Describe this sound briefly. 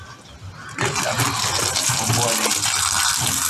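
People talking indistinctly in the background.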